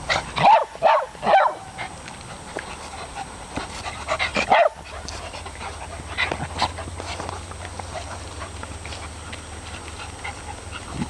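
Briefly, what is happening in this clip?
Small poodles barking.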